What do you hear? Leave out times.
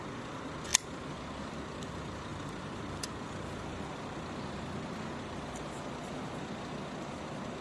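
Five sharp metallic clicks from a CJRB J1932 folding knife being worked in the hand, its blade snapping open or shut and locking, scattered over a steady background hum. Two of the clicks are much louder than the rest.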